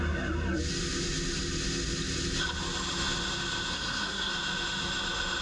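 CNC vertical turning lathe running a boring cut with a KM50 boring bar and KCU10 insert, under a spray of coolant: a steady machine drone. About two and a half seconds in, a steady hiss with a faint high whine rises as coolant and the cut come on more strongly.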